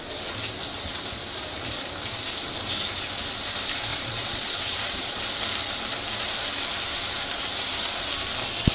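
Chopped onions and ginger-garlic paste sizzling in hot oil in an aluminium kadai while being stirred with a wooden spatula: a steady frying hiss as the raw smell of the paste cooks off, with a few sharp knocks near the end.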